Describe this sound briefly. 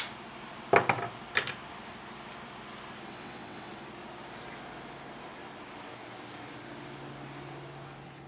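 Clear tape being pulled off the roll and cut with scissors to mend a paper picture book.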